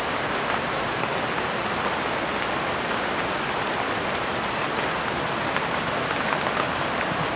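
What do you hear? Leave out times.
Steady rain falling, an even patter with scattered louder single drops landing close by.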